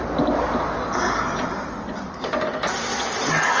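Running water, a steady rush with some splashing, from the brewing kettle and its immersion wort chiller hoses, with a sharp knock about three-quarters of the way in.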